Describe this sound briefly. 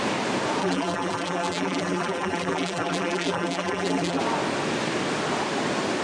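Steady rushing background noise with faint, indistinct voices in it.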